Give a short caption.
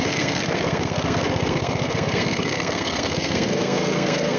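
1969 Chevy Malibu engine running.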